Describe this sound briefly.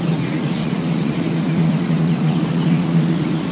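Steady low hum with faint, steady high-pitched tones above it, unchanging throughout.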